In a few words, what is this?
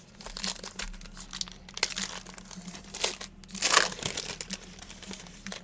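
card pack wrapper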